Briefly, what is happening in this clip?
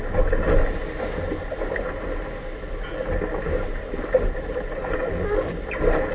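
Inflatable boat under way through a light chop: water rushing and slapping against the hull and wind on the microphone over a steady low engine drone. The slaps come irregularly.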